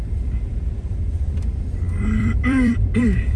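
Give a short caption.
Car-cabin road and engine rumble, growing louder as the car pulls away and gathers speed, with faint scattered ticks.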